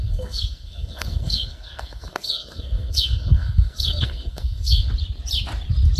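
A small bird chirping over and over, short downward-sliding chirps roughly once or twice a second, over a low rumble and light footsteps on a dirt road.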